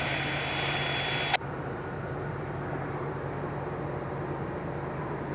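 Steady low engine hum over a background hiss. A sharp click about a second in cuts off a faint high tone, and the sound drops a little after it.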